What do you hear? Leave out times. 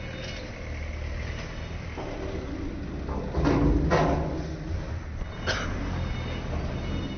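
Forklift engine running as the laden forklift climbs a steel loading ramp.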